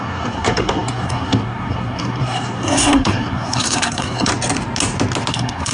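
Scattered small clicks, taps and scrapes of fingernails and a pen-style craft knife working black vinyl wrap film onto a car's grille trim bar, with a short rustle of the film about two and a half seconds in and a few sharper clicks near the end.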